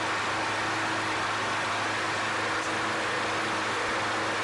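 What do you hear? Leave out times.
Briggs & Stratton single-cylinder lawn mower engine running at a steady speed. The engine is working as a makeshift air compressor, its compression fed through a check valve in the head to fill a car tire.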